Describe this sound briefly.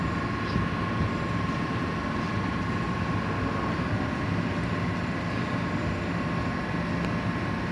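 Steady hum of a U-Bahn train standing at a platform in an underground station.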